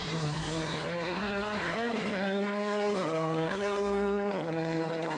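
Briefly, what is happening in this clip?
Rally cars at full speed on a loose gravel stage, engines revving hard and shifting up and down, the note climbing and falling repeatedly as they pass.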